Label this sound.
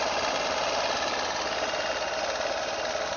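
scooter engine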